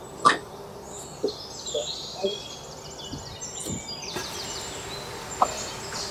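Kitchen knife chopping fresh herbs on a wooden cutting board: one sharp chop about half a second in, then a few softer knocks. Small birds chirp in the background.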